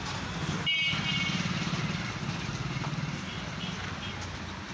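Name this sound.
vehicle engine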